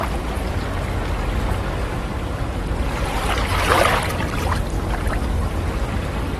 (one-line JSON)
{"title": "南寮港, Mituo Dist., Kaohsiung City - Small beach", "date": "2018-05-07 14:43:00", "description": "Small beach beside the fishing port, Sound of the waves, Construction sound\nZoom H2n MS+XY", "latitude": "22.76", "longitude": "120.23", "altitude": "2", "timezone": "Asia/Taipei"}